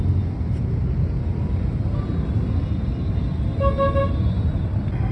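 Road traffic rumbling steadily, with a vehicle horn honking briefly, in a few quick pulses, about four seconds in.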